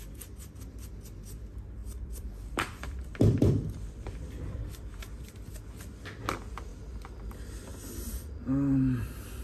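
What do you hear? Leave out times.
Handling noise from an empty smartphone frame being turned over and checked by hand: many small clicks and scrapes.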